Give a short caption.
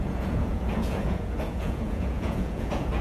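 Interior ride noise of a moving PNR passenger coach: a steady low rumble of the wheels on the track, broken by many irregular clicks and knocks.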